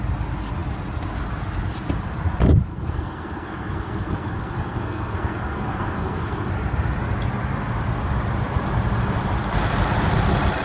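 Supercharged 3.0-litre V6 of a 2014 Audi Q7 idling steadily, growing louder near the end. A single loud clunk about three seconds in.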